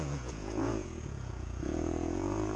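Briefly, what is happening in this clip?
Four-stroke KTM 250 EXC-F enduro motorcycle engine heard from on board, repeatedly revving up and easing off as it is ridden over a rough dirt track.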